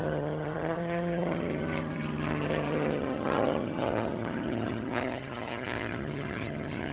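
One Design aerobatic monoplane's piston engine and propeller droning overhead during an aerobatic display. The engine note drifts up in pitch, then falls, with a further shift about four and a half seconds in as the plane manoeuvres.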